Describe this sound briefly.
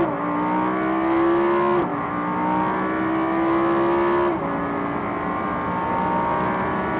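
Audi R8 V10 Plus's 5.2-litre V10 at full throttle from a launch-control start, revving up through first to seventh gear. The pitch climbs steadily and drops suddenly at each of six upshifts, which come further apart as speed builds.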